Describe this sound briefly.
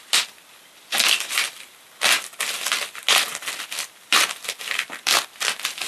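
Black plastic wrapping on a long parcel being slit with a knife and pulled open: crackling and crinkling of the plastic.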